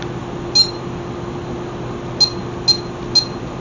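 Bully Dog GT gauge tuner beeping as its buttons are pressed to step through the menu. One short high beep comes about a second in, then four more about half a second apart in the second half.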